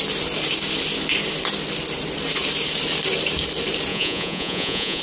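Hot oil sizzling and spattering as egg-coated chicken cutlets shallow-fry in a grill pan. A few light clicks come as the cutlets are turned over.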